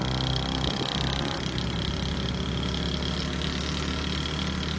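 A motor vehicle engine running steadily, its even hum dying away about one and a half seconds in, over a steady loud rushing noise with a deep rumble.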